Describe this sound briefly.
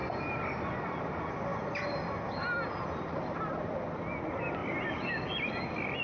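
Outdoor ambience: a steady wash of distant background noise with birds chirping.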